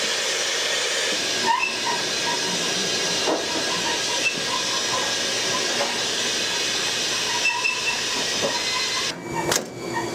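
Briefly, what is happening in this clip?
Steady hiss of steam from a dumpling steamer.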